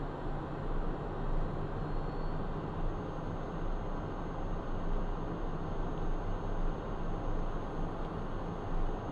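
Steady cockpit noise of a Cessna Citation 501 business jet in level flight: rushing airflow over the airframe and the hum of its twin Pratt & Whitney JT15D turbofans, with a faint high steady whine above it.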